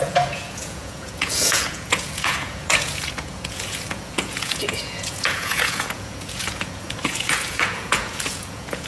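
Wooden spatula patting and pressing steamed glutinous rice down in an aluminium tray, compacting it so it won't crumble: irregular sharp taps and clicks, a couple of seconds apart or less.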